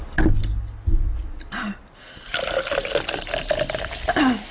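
Cola poured from a plastic bottle into a cup, a steady splashing fill from about two and a half seconds in. A loud knock comes about half a second in.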